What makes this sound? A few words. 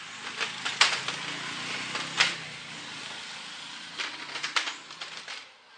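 knocking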